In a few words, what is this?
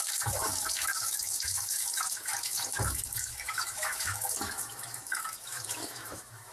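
faucet water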